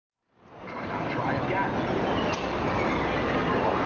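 Busy arcade noise fading in after a brief silence: a steady din of crowd chatter mixed with the rumble and tones of game machines.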